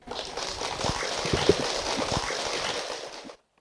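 An audience applauding: dense clapping that starts just after the introduction and cuts off suddenly about three and a half seconds in.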